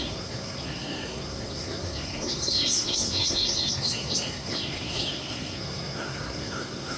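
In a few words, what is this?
songbird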